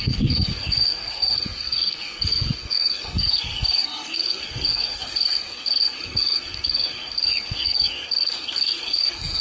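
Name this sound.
cricket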